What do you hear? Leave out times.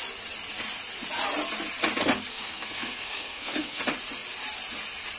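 Sliced onions and tomatoes sizzling as they are sautéed in a kadai, stirred with a slotted metal spoon. A steady frying hiss runs throughout, broken by several short scrapes of the spoon against the pan.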